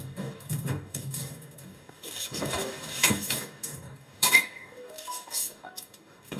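Clinks and rattles of a microwave oven's stainless steel wire racks and metal accessories being handled and set down, with some rustling. A sharp clink about halfway through is the loudest.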